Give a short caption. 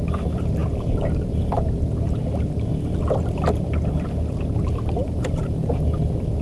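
Steady low rumble aboard a small banka at sea, with water sloshing against the hull and scattered faint clicks.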